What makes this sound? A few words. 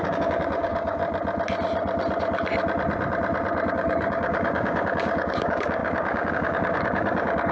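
bicycle engine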